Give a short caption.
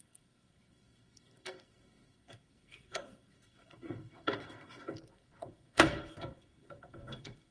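Scattered clicks, taps and knocks of a computer water-cooling radiator being fitted to a metal PC case, with its mounting screws handled and turned in with a hand screwdriver.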